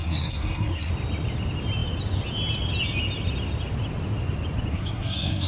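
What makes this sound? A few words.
birds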